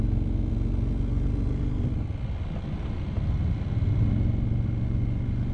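A vehicle's engine running as it drives: a steady low hum whose pitch drops about two seconds in and picks up again about four seconds in.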